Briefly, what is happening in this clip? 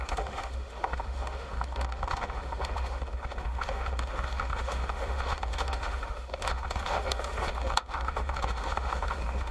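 Mountain bike rolling fast down a rocky dirt singletrack, heard from a camera mounted on the bike: a steady, loud, deep rumble with constant small clatters and knocks from the tyres and bike over rocks and roots.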